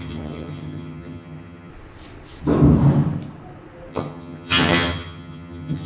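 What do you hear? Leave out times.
A heavy meat cleaver chopping through a raw leg of meat onto a wooden chopping block.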